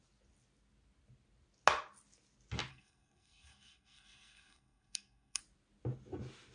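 A few sharp metallic clicks and knocks as a small metal flashlight is handled and switched on. There is a soft rustle in the middle, and the loudest click comes about one and a half seconds in.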